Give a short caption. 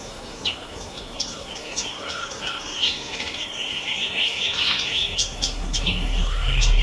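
Birds chirping and calling, short high chirps scattered throughout.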